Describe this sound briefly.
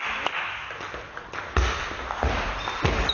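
Table tennis ball clicking off the bats and the table in a rally of quick, sharp ticks.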